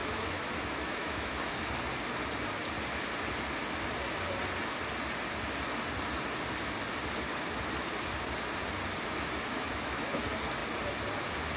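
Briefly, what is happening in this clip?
Steady rain falling, an even, unbroken hiss of water.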